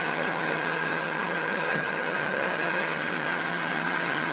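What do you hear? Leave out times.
Plastic extrusion and pelletizing machinery running steadily, a dense mechanical whir.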